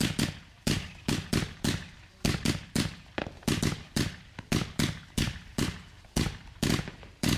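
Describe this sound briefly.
Fireworks: a string of sharp bangs from aerial shells bursting.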